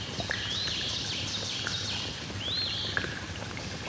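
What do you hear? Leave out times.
Field-recorded soundscape.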